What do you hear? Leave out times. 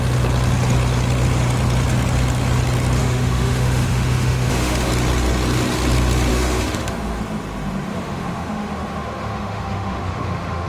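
Heavy engine running steadily and loudly at a constant speed.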